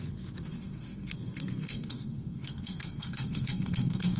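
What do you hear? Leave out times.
Rusty wire locking pliers worked by hand.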